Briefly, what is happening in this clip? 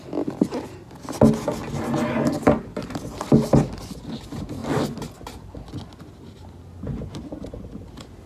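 Hands handling a cardboard Apple iPad Pro box: irregular scraping, rustling and sharp taps as it is turned and gripped.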